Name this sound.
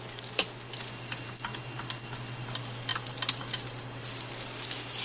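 stand mixer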